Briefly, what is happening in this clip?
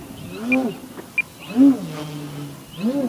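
Skywing 55-inch Edge 540T radio-control aerobatic plane's motor and propeller. The pitch climbs in steps as the throttle opens.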